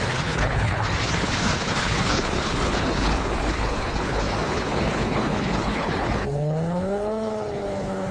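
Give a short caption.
600cc inline-four sport bike engine accelerating hard through the gears, its pitch climbing and dropping at the shifts.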